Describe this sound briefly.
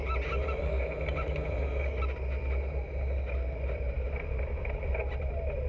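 Polaris RZR side-by-side's engine and drivetrain running loud and steady, heard from inside the open cab.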